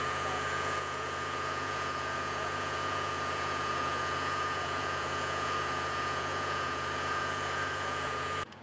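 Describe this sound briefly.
Cat tracked machine running steadily at working revs.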